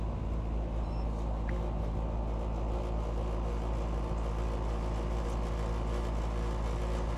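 Outdoor split-system air-conditioning condensing unit running close up: the compressor hums steadily under the condenser fan's whoosh, with no change in level.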